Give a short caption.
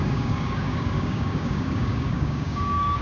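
Steady low rumble of traffic and idling apparatus.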